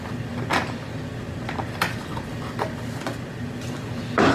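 Scattered light clicks and crackles of a large plastic water jug being handled, then one sharp, much louder knock near the end.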